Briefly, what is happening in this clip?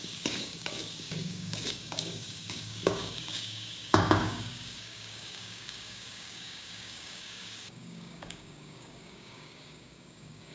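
Potato cubes frying in oil in a steel kadai, sizzling steadily while a metal spatula scrapes and clicks against the pan as it stirs.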